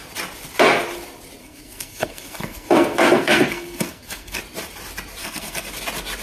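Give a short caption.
Dust being scrubbed off a motorcycle's plastic air filter housing: a long run of quick rubbing strokes, broken by several louder knocks and scrapes.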